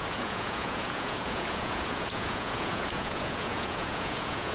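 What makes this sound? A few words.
rain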